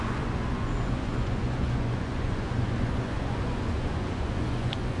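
City street traffic noise: a steady rumble and hiss of cars and engines along the avenue, with a brief high click near the end.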